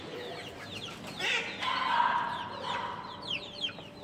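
A flock of young poultry peeping in many short, high, falling chirps, with a louder drawn-out call from one bird about two seconds in.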